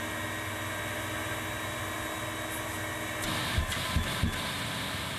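Electrolux 504 upright vacuum cleaner's motor running steadily, drawing air through the hose and nozzle for a suction test. About three and a half seconds in, the airflow hiss opens up and grows louder, with three quick knocks.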